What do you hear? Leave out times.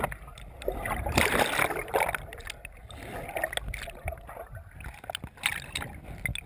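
Water splashing and gurgling around a kayak being paddled, in irregular surges, heard through a camera mounted at the waterline that dips in and out of the water.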